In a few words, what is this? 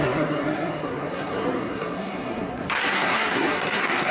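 applause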